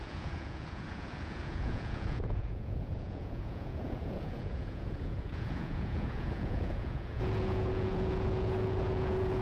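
Bass boat's outboard motor running under way, with wind buffeting the microphone and water rushing along the hull. About seven and a half seconds in it gets louder and settles into a steady tone as the boat picks up speed.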